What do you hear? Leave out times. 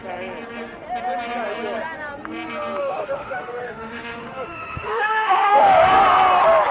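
Spectators shouting and talking around a football pitch as an attack builds.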